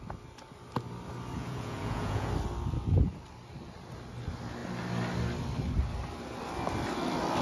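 Outdoor air-conditioning condenser units running with a steady hum of compressor and fan. A few faint clicks come early, and a short loud rumble hits the microphone about two and a half seconds in.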